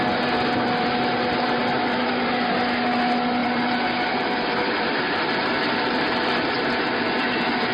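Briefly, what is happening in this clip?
Small wheat flour milling machine running and grinding wheat: a loud, steady whirring and grinding.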